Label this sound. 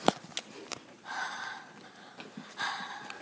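rustling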